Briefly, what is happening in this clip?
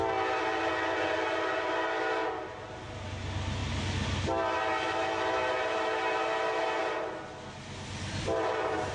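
Norfolk Southern GE Dash 9 locomotive's Nathan Airchime K5LA horn sounding the grade-crossing signal, long, long, short, long, a multi-note chord.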